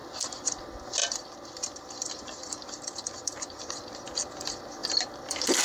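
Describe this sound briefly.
Light, scattered clicks and clinks of hand tools being handled, such as a socket and extension.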